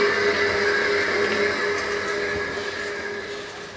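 A steady hum with one held tone over a faint hiss, fading away over the last second or two.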